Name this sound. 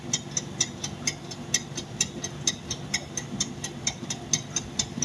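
sieve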